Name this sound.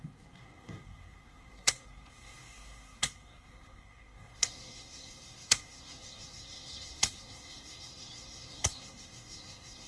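hoe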